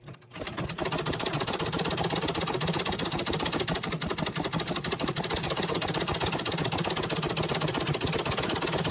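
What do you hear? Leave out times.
Antique treadle sewing machine stitching fast, a dense, even run of needle strokes through fabric held in an embroidery hoop.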